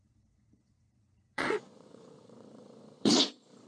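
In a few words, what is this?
cat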